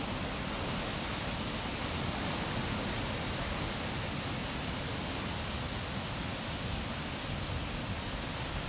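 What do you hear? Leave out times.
Heavy storm surf churning in a rocky cove and breaking against the rocks: a continuous dense rush of water that swells a little now and then.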